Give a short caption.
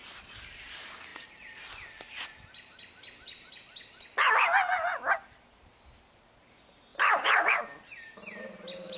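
Small dog barking.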